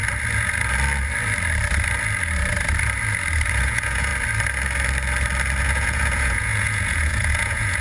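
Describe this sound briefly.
Rotax 125cc two-stroke kart engine running at racing speed on track, its note rising and falling as the kart brakes and accelerates through the corners.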